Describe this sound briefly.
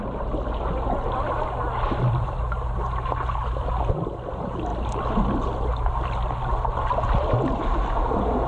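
Muffled, steady underwater noise picked up by a GoPro in its waterproof housing on the bottom of a swimming pool.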